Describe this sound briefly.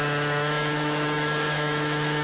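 Motor and propeller of a HobbyKing Clipped Wing Cub RC model airplane, heard close from an onboard camera as a steady drone.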